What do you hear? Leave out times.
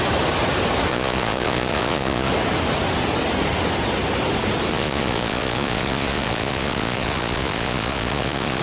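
Steady rushing of river water spilling over a low weir and small cascades.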